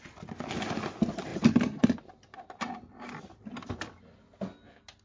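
Plastic telephone casing being handled and turned over in the hands: a run of knocks, clicks and rubbing, busiest a second or two in, then thinning out.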